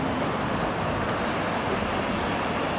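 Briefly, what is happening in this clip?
Steady city street traffic noise from cars and buses passing.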